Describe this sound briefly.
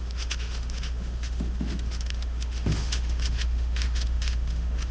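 Moyu Weishi 6x6 speedcube being turned fast by hand in a speedsolve: a rapid, uneven clatter of plastic clicks from the layers turning. A steady low hum runs underneath.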